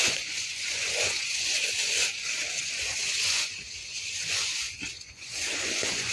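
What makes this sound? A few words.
grass rustling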